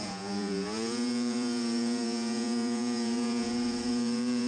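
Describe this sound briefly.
Arctic Cat two-stroke mountain snowmobile stuck in deep powder, its engine revved hard to spin the track and dig free.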